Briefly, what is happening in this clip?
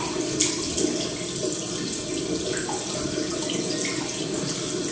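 Steady running-water noise, like a trickling tap or filter.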